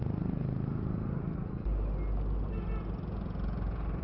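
Road traffic on a busy highway: motorbike engines and passing trucks as a steady noise, with a deep low rumble setting in about two seconds in.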